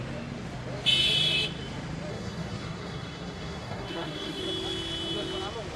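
Roadside traffic with vehicle horns: a short, loud horn blast about half a second in, then a longer, steady honk from about three and a half seconds in until near the end, over a continuous low traffic and engine rumble.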